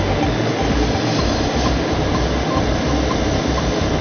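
Spray-booth extractor fan and Iwata Neo Air mini diaphragm compressor running steadily, with short hisses of air from the airbrush a few times; a sharp click at the very start.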